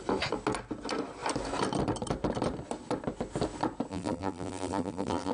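Steel C-clamp being tightened by hand onto glued wooden pieces: the threaded screw and swivel pad clicking and rattling in quick, irregular ticks, several a second, with a brief lull near the end.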